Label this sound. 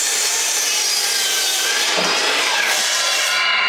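miter saw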